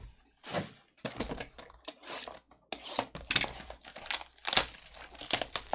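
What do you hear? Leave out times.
Cellophane shrink wrap crinkling and tearing as it is stripped off a sealed trading-card box, with cardboard flaps and foil packs handled in irregular rustles and light knocks.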